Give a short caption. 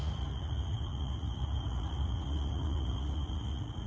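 Cicada drone held at one steady high pitch, over a low rumble and a faint even hiss.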